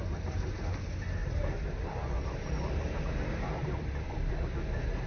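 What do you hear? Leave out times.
Car driving along a road: steady low engine and road rumble.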